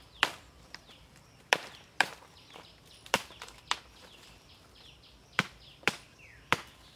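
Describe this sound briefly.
A long-handled blade chopping into green bamboo poles to split them lengthwise.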